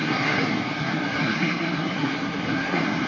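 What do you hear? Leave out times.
Tugboat's diesel engine running steadily under power as it works a barge, with its propeller wash churning the water.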